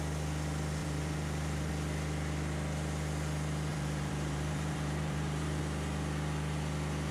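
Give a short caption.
Wood-Mizer LT40 Wide sawmill's engine running steadily.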